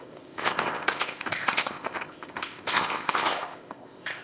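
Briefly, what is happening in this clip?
Crinkling and rustling of a stand-up pouch of collagen powder being handled, in irregular bursts, with small spoon and cup handling noises in between.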